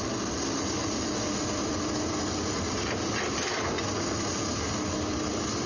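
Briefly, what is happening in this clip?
Komatsu PC200 hydraulic excavator running steadily as it digs, its engine hum constant, with a few scattered knocks and clanks from the bucket working in dirt and stones.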